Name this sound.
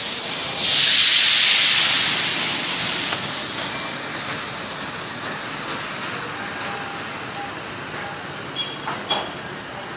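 frying oil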